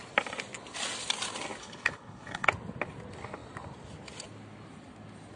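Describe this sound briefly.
White plastic cable trunking and coaxial cables being handled: a few sharp knocks and clicks.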